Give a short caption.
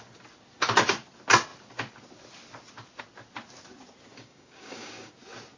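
Hard plastic clicking and knocking as a Muddy Magna Lift rope spool is handled against a plastic milk crate.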